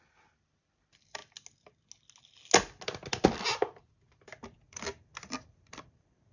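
Clear plastic clamshell packaging being pried open by hand: a run of sharp clicks and crackles, loudest about two and a half seconds in as the lid comes free. Lighter clicks and crinkles follow as the vinyl figures are taken out of the plastic tray.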